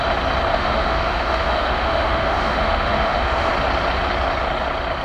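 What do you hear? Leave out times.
Fire engine running steadily, a steady mechanical hum with a faint high whine.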